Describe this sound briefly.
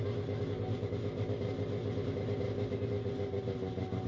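Mazda RX-7's naturally aspirated, peripheral-ported 26B four-rotor engine idling.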